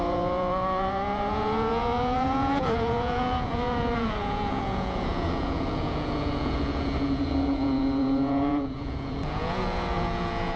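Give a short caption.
Triumph Daytona 675's three-cylinder engine through a loud aftermarket sport exhaust, revving up and down under way.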